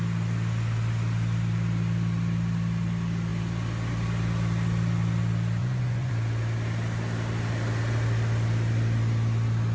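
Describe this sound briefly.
Cabin drone of a Cessna 310Q's twin six-cylinder Continental engines and propellers in cruise, heard inside the cockpit.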